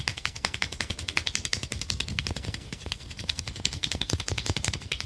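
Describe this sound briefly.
Fast hand chops and slaps on a bare arm during a massage.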